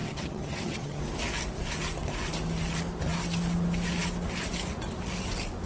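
Hands kneading raw ground beef with breadcrumbs and spices in a glass bowl: faint, irregular soft squishing.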